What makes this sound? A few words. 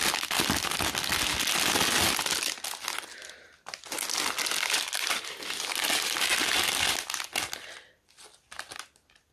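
plastic bag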